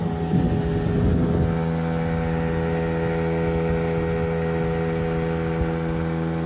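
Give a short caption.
A motorboat's engine running steadily at constant speed while the boat travels along the river.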